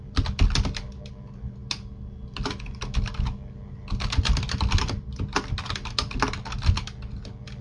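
Typing on a computer keyboard: quick runs of keystrokes separated by short pauses, as a line of text is entered word by word.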